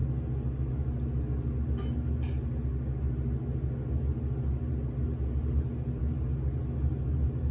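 Stanley hydraulic elevator car travelling down, a steady low hum and rumble, with a short two-part chime about two seconds in as it passes a floor.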